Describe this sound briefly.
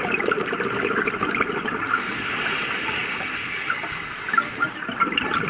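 Scuba diver's regulator breathing, heard underwater.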